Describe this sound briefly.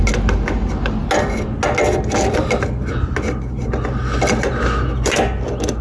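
Irregular clicks and light metallic taps of a new carburetor and its throttle linkage rods being handled and slid onto the mounting studs of a Honda GCV160 mower engine. A steady low hum runs beneath.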